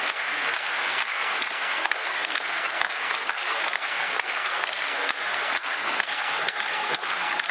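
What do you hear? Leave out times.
Large theatre audience applauding steadily, the claps falling into an even beat.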